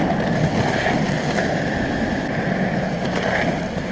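Skateboard wheels rolling steadily over asphalt, giving an even, continuous rolling noise.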